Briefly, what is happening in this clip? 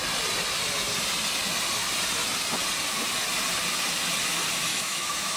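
Steam locomotive hissing loudly and steadily with escaping steam.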